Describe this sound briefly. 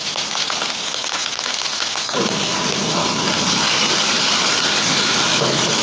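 Oil and soy sauce sizzling and crackling in a hot wok.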